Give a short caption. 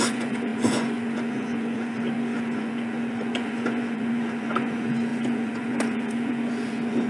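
Biting and chewing a soft-bun chicken burger: faint, scattered mouth clicks and smacks over a steady electrical hum.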